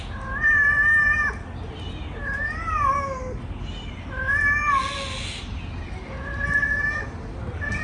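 A cat meowing repeatedly: about six drawn-out meows, each rising and falling in pitch, a second or two apart.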